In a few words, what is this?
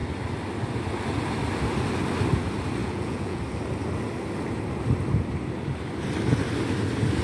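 ocean waves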